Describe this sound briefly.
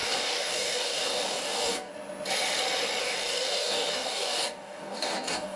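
A turning gouge cutting a spinning wooden spindle on a wood lathe: a continuous scraping, shaving hiss of wood being peeled away.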